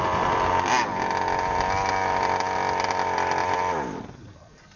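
Small RC car engine running steadily at idle, wavering a little in pitch; about four seconds in its pitch sinks and the sound dies away as the engine shuts off.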